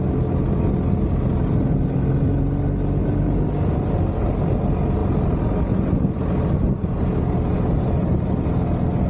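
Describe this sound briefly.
BMW R 1250 GS Adventure's boxer-twin engine running steadily on a dirt track, heard from the bike itself under a constant rush of wind and riding noise. The engine note rises briefly a couple of times.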